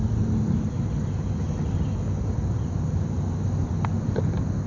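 Steady low rumble of a spinning playground merry-go-round, with a faint hum in it, with a couple of faint clicks about four seconds in.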